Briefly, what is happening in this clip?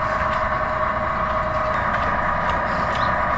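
Steady workshop machine hum made of several high, even tones.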